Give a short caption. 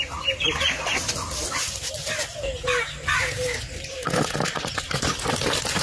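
Fish and water sliding out of a hollow banana-stem trap into a plastic basin.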